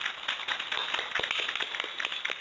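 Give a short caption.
Polite applause from a small group.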